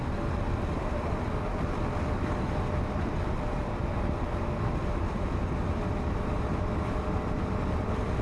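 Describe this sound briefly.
BMW G310 GS single-cylinder motorcycle under way: a steady engine drone mixed with wind and road noise.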